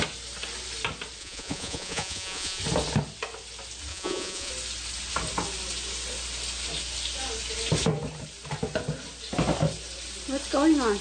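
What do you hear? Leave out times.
Green beans frying and sizzling in a pan over medium heat, with many short clicks and scrapes of metal tongs against the pan and an air fryer basket.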